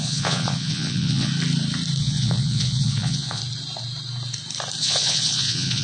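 Seasoned meat cooking over heat, with scattered crackling pops and a faint hiss, over a low steady hum.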